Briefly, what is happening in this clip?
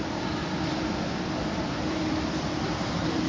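Indoor velodrome hall ambience: indistinct chatter of spectators over a steady hum.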